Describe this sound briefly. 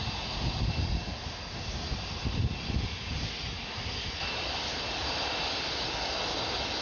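Jet engines of a B-1 Lancer bomber, its four turbofans, running loud: a deep, uneven rumble under steady high-pitched whines. The sound changes abruptly a few times.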